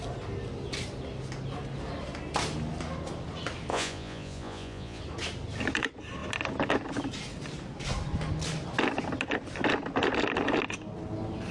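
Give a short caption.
Irregular sharp metal clanks and knocks from work at a hydraulic press used to separate a motorcycle crankshaft.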